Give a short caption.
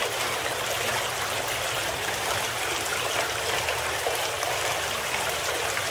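Steady running-water sound, like a babbling stream, unchanging throughout: the masking background bed of a subliminal audio program.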